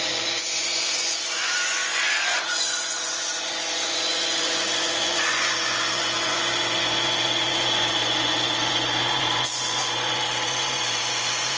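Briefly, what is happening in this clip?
A metal lathe turning a horn-shaped metal workpiece: a steady machine whine with the scrape of the tool on the metal.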